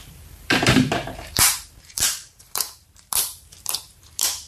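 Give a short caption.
Slime being poked, pressed and squeezed by hand, giving a quick, irregular run of sticky pops and clicks with a few longer, louder squelches. The slime is mixed with small crunchy bits that crackle as it is worked.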